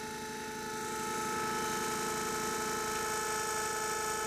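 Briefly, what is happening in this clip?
Two Razor scooter electric motors coupled shaft to shaft.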